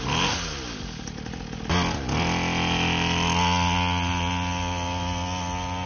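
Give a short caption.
Small two-stroke engine of a mini dirt bike running and being revved in repeated short blips, the pitch rising and falling with each twist of the throttle.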